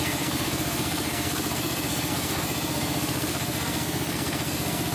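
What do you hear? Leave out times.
Engine of a motorised wooden river boat running at a steady, even pitch while under way, with the rush of water from the wake along the hull.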